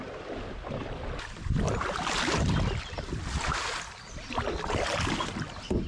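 Kayak paddle strokes: water splashing and rushing off the blades in repeated swells about once a second, with a single sharp knock near the end, likely the paddle striking the kayak.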